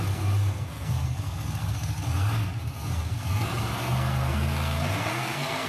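Monster truck engine revving hard, surging and easing with the throttle as the truck climbs onto a crushed car, then dropping off about four and a half seconds in. Arena crowd noise sits underneath.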